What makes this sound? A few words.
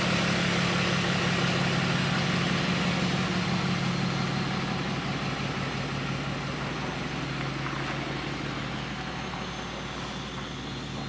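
diesel truck engine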